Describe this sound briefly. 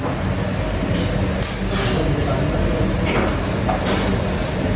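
Steady city street noise: traffic running past with a continuous low rumble and a faint steady hum.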